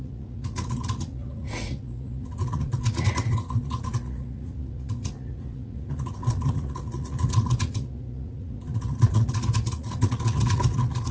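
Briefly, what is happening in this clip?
Typing on a computer keyboard in quick runs of keystrokes, broken by short pauses.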